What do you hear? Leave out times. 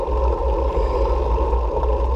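Steady wind rush and road rumble on the microphone of a moving bicycle.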